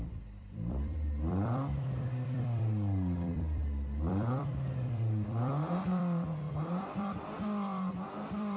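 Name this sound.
car exhaust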